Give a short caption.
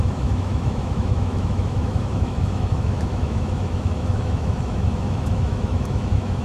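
Semi truck's diesel engine idling with a steady low rumble, heard from inside the cab.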